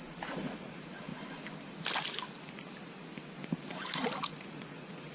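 A steady, high-pitched chorus of insects, unbroken throughout. Two faint short sounds come about two and four seconds in.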